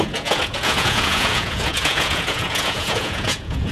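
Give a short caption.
Loose, crumpled sheets of aluminium foil crinkling and crackling as they are grabbed and pulled out of a microwave, in a run of sharp, irregular rustles.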